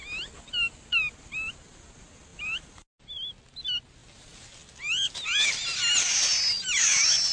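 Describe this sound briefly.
Nestling songbirds begging.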